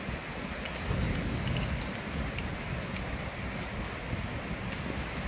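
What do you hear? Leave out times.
Open wood fire burning with a steady hiss and sporadic sharp crackles.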